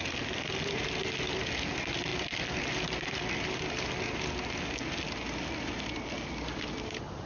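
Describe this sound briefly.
Propain Ekano 2 CF electric mountain bike riding down a rock slab: tyres rolling over rock and grit, with rattling and sharp clicks from the bike, in two clusters.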